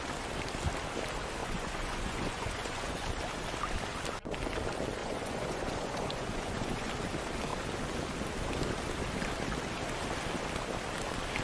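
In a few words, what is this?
rain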